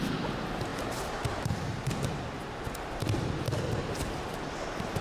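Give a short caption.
Aikido throws.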